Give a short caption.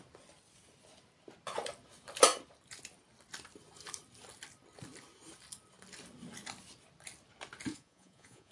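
Close-up eating sounds: chewing and wet lip smacks as rice and curry are eaten by hand, with fingers squishing the rice on the plate.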